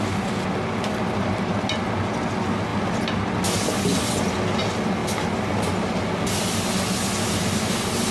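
Okara and vegetables simmering in a skillet with a steady low hiss, stirred with wooden chopsticks that tap lightly against the pan a few times, with a soft thump a little after three and a half seconds in.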